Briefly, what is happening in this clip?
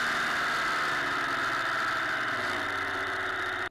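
1956 Johnson 15 hp two-stroke twin outboard motor running fast under way, loud and steady over the rush of its spray.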